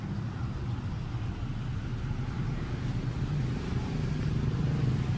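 Steady low rumble of a motor vehicle engine running, with street traffic around it.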